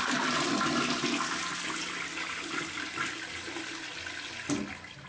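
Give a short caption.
Toilet being flushed.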